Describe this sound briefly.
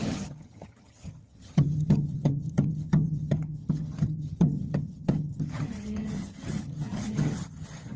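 Channel-lock pliers chipping and scraping freezing-spray ice and packed snow off an aluminum boat's deck.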